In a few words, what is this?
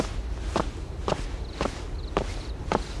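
footsteps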